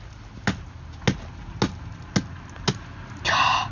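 A rock striking an apple on dry grassy ground, smashing it: five sharp strikes about half a second apart. A short breathy sound follows near the end.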